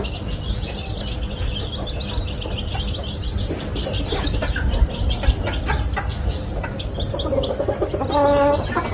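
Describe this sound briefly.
A small flock of chickens clucking off and on as they peck for food in the dirt, with many small clicks among the calls.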